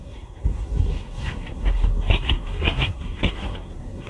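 Fabric being handled on a cutting table: irregular soft rustles and light taps, several a second, starting about a second in.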